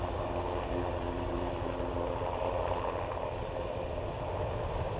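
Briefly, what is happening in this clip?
NH90 NFH twin-turbine helicopter hovering low and setting down, its main rotor beating in a steady pulse over the turbine noise.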